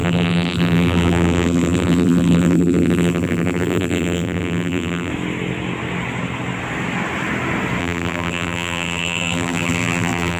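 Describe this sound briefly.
Road traffic passing on a highway.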